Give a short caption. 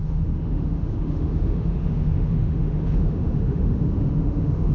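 Steady low rumble of a car driving in city traffic, heard from inside the cabin: engine and tyre noise, with a few light clicks.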